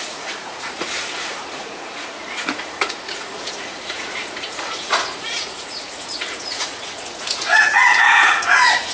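A rooster crows once, about seven seconds in, the crow lasting over a second. Scattered light clicks and knocks sound around it.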